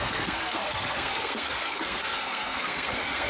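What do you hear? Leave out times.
Shallow stream running over stones, a steady rush of water.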